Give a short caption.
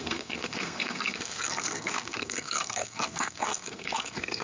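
Close-miked chewing of a big mouthful of grilled pork rib meat wrapped around cold noodles with cucumber: irregular wet crunching and smacking.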